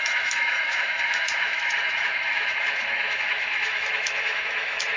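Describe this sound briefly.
Model freight cars rolling along the track.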